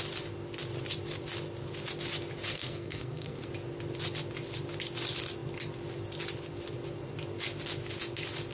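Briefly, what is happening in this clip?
Toothbrush bristles scrubbing a plastic dishwasher filter basket in quick, scratchy strokes to clear limescale from between its slats.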